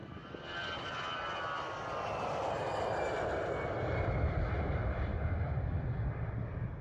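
Airbus A319 airliner making a very low pass at speed: a whine that rises and then drops in pitch as it passes, under a jet roar that builds and turns into a deep rumble, strongest in the second half and easing near the end.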